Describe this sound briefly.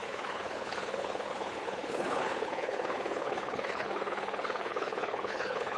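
Aérospatiale AS355N Twin Écureuil helicopter flying overhead.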